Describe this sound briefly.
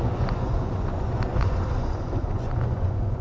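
Camping car driving, heard from inside the cab.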